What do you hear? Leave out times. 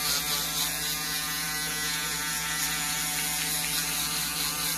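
Electric foil shaver running steadily as it is passed over the side of the head, taking off the last tiny hairs to crisp up the finished haircut.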